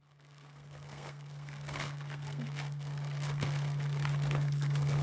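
Thin plastic carry bag crinkling and rustling as hands pull it open around a woven basket, fading in from silence over the first seconds, with a steady low hum underneath.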